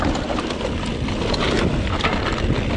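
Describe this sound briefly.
Wind rushing over a helmet or chest-mounted action camera's microphone and knobby tyres rolling over dirt and rock as a mountain bike descends a trail, with scattered knocks and rattles from the bike.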